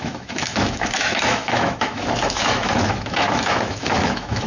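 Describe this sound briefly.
Clear plastic packaging crackling and Christmas bauble ornaments clinking against each other as a box of them is opened and rummaged through.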